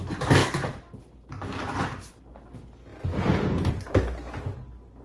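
Rummaging for a hand mirror: several short bouts of objects being scraped and moved about, with a sharp knock about three and a half seconds in and another near the end.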